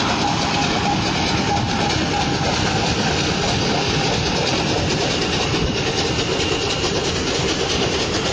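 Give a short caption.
Steam locomotive hauling a passenger train past.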